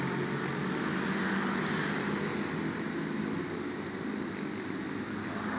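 Road traffic passing on a street: a steady low drone of vehicle engines and tyre noise.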